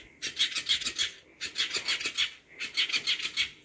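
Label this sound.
cat toy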